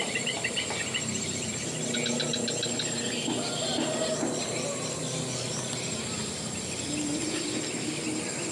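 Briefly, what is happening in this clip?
Insects and birds in grassy vegetation.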